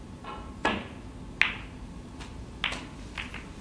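Snooker balls clicking: the cue strikes the cue ball, which runs up into the pack of reds, and the balls knock together. A handful of sharp, separate clicks, the loudest about one and a half seconds in, then a few smaller ones.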